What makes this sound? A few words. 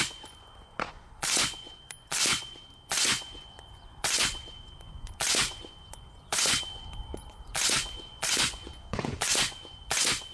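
rifle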